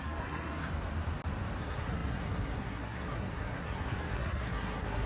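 Outdoor park ambience: a steady low rumble and hiss, with small birds giving short, high, falling chirps again and again.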